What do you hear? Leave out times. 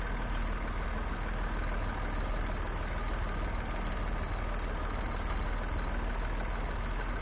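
Massey Ferguson 135's 2.5-litre three-cylinder Perkins diesel engine running loud and steady under load, pulling a two-furrow mounted plough through the soil.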